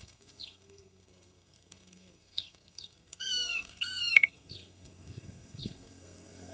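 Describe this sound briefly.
Indian ringneck parakeets calling.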